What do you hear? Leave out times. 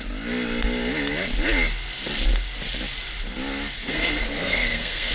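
Dirt bike engine revving up and down as the rider works the throttle, pitch climbing and dropping several times, with a steady low rumble of wind on the on-board camera's microphone and clatter from the bike over rough ground.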